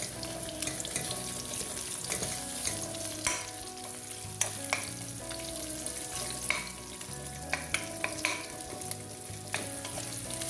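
Sliced onion sizzling in hot oil in a frying pan while a spatula stirs it, with a steady hiss and many sharp clicks and scrapes of the spatula against the pan.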